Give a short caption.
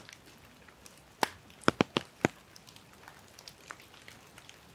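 Scattered raindrops tapping close by at irregular intervals.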